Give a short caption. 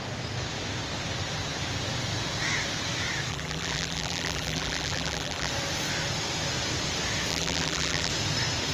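Steady outdoor background noise.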